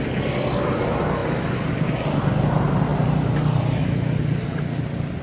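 Low engine drone of a passing motor, swelling to its loudest in the middle and easing off near the end.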